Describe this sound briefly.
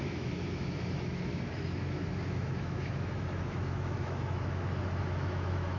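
Rail grinder train passing: its diesel engines drone steadily under a harsh grinding hiss from the stones working the rail.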